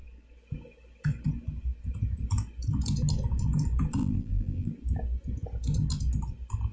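Computer keyboard being typed on in quick, uneven runs of key clicks with dull thumps, starting about half a second in after a short pause.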